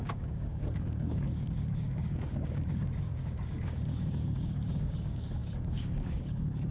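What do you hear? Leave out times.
Steady low rumble of wind buffeting a body-worn camera's microphone, with a few sharp clicks.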